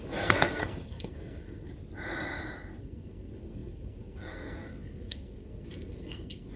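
A person breathing hard, with a long breath about every two seconds: out of breath from a steep uphill climb. A few faint clicks come between the later breaths.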